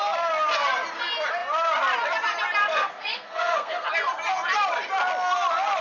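Several voices talking and shouting over one another in excited chatter, with no clear words.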